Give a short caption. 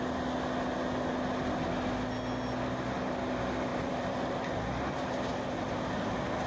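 Diesel engines of an asphalt paver and a dump truck running steadily, with a strong low hum.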